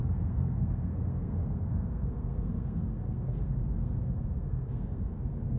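Steady low road and engine rumble inside the cabin of a moving car.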